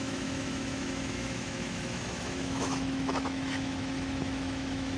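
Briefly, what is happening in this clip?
Steady drone of running industrial machinery with a constant hum.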